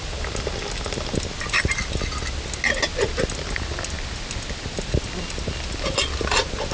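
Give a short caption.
Camp cookware being handled: faint clicks and scrapes.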